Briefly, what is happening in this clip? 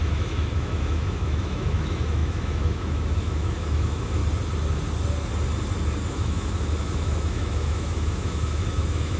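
Alsthom diesel-electric locomotive running, a steady low engine rumble with faint steady whining tones above it.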